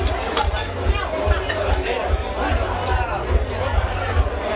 "desert" restaurant: Naso, Miranda do Douro, PT. A.Mainenti
Portugal, 10 September 2009